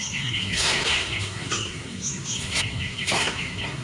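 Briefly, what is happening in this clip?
A kitchen knife knocking now and then on a wooden chopping board, about seven sharp knocks spread out.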